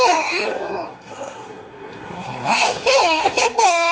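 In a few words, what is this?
child laughter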